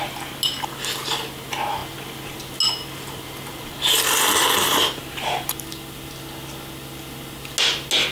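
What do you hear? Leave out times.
Close-up eating sounds of noodles and fish-cake soup.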